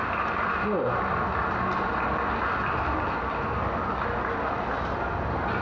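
Steady background hiss, with a short falling voice sound, like an 'mm', about half a second in.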